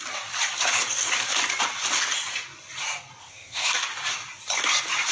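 A dog making noisy, breathy sounds in irregular bursts: one long spell, then several shorter ones.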